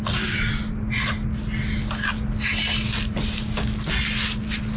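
Short breaths, scuffs and knocks as two people heave a heavy wooden crate over a doorway sill, over a steady low hum.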